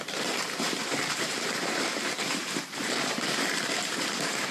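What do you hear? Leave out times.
Plastic bags and packaging crinkling and rustling as hands pack items into and dig through a medical trauma bag.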